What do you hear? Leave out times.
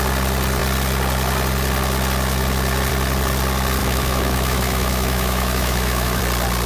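An old Volvo road grader's diesel engine running loud and steady under heavy load while pulling a weighted sled.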